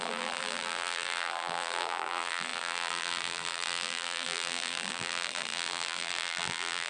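Hose-type pet blow dryer blowing air onto a wet dog's coat: a loud, steady rush of air.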